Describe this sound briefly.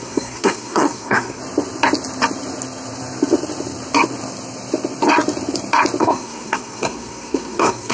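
A spatula knocking and scraping against a pan as chopped onions are stirred in hot oil.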